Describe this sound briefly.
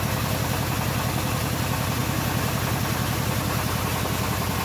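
Stationary engine driving a homemade bandsaw sawmill, running steadily at an even pace with no log being cut.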